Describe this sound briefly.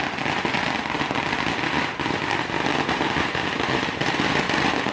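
Fireworks going off in the street: a dense, unbroken run of small bangs and crackling, with one sharper, louder bang late on.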